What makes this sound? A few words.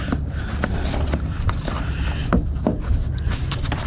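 tools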